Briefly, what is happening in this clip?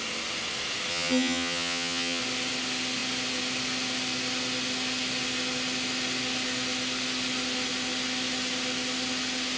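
CNC mill slotting 1045 steel with a solid carbide end mill at 3820 rpm.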